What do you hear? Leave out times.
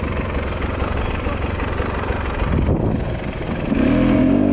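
Enduro motorcycle engine running as the bike is ridden, the throttle opening and closing.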